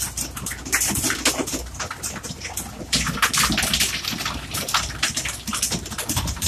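Sea water slapping and splashing against a small fishing boat's hull, in many short irregular splashes over a low steady rumble.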